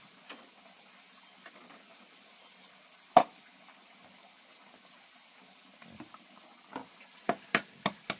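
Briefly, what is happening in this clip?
Kitchen handling sounds over a faint steady hiss.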